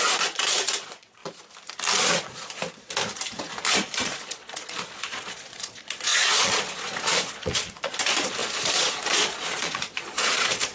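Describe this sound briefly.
Packaging being handled inside a cardboard box: an accessory pack taped to the box bottom is pulled loose, with tape tearing, plastic bags crinkling and cardboard rubbing, in irregular rustling bursts.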